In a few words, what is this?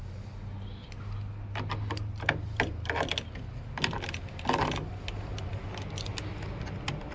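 hand tools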